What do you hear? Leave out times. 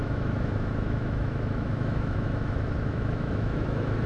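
Motorcycle engine running steadily while riding at cruising speed.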